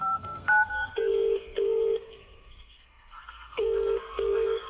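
Mobile phone keypad tones as a number is dialled, a few quick two-note beeps. Then the ringback tone of the call going through: a low double ring, heard twice.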